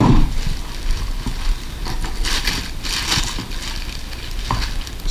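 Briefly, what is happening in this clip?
Clear plastic bag and air-column packaging crinkling and rustling as they are handled.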